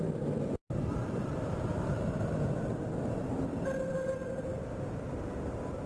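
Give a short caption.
Narrow-gauge railroad passenger cars rolling over the track right above the microphone: a loud low rumble with wheel clatter.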